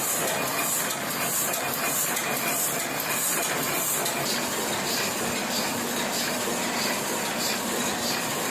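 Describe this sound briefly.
Small sheet-fed offset printing press running: a steady mechanical clatter with a quick, regular beat as each sheet is fed through.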